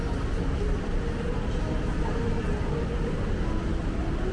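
Shopping mall ambience: a steady low rumble of crowd and building noise with faint, scattered distant voices.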